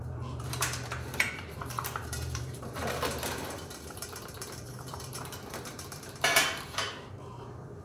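Metal cutlery clinking and scraping on metal mess plates, in scattered irregular clicks with a louder clatter about six and a half seconds in, over a faint steady low hum.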